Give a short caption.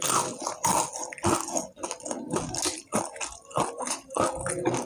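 Crispy deep-fried catfish being bitten and chewed close to a clip-on microphone: irregular sharp crunches and crackles throughout.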